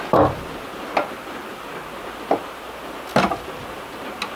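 A screwdriver prying at the lid of a metal can of timber oil: a sharp knock about half a second in, then a few lighter clicks and taps.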